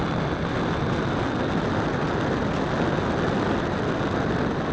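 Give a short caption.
Onboard sound of a radio-controlled model airplane in flight: its propeller and motor run steadily under a rushing wash of airflow, with a few short crackles.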